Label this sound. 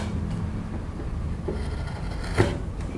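gouge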